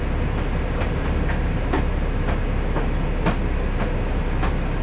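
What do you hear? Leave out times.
Steady low rumble of a vehicle heard from inside as it moves slowly, with a few small clicks and rattles now and then.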